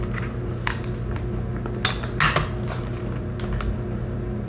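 Clear sticky tape pulled off its roll and torn off by hand, heard as a run of small clicks and crackles, the two loudest snaps coming a little after two seconds in.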